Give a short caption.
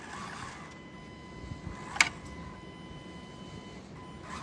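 Panda Tetra K1 RC crawler's electric motor and drivetrain giving a steady high whine as it crawls slowly.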